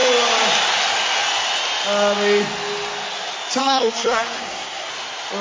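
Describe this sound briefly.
Arena concert crowd noise between songs: a steady wash of cheering and applause.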